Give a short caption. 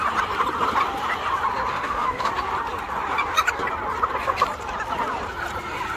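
A large flock of hens clucking continuously, many birds calling over one another at once as they crowd in at feeding time.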